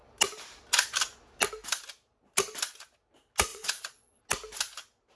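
3D-printed HPA foam blaster with a Cosmic Nomad core firing shot after shot, about seven shots at roughly one a second. Each shot is a sharp pop followed closely by one or two smaller clicks.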